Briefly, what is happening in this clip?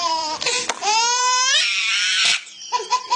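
A baby laughing hard: quick repeated bursts of laughter.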